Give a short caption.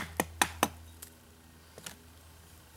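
A hammer striking the poll of a loose axe head held against a wooden handle blank, driving the bit down to shave the wood.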